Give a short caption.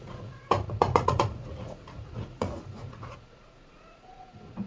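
A metal utensil scraping and clicking against the side and bottom of a steel karahi while stirring a thick masala, in short clusters of scrapes and taps.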